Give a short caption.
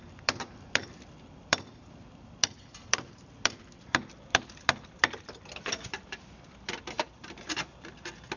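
Hammer blows chipping at a concrete block wall to widen a hole for a dryer vent pipe.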